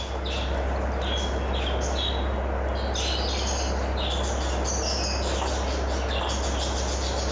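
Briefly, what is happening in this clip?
Newborn puppy suckling on a feeding bottle.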